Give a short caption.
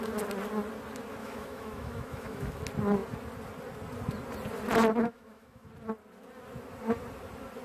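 Honeybee colony buzzing steadily in an opened hive, with the frames exposed.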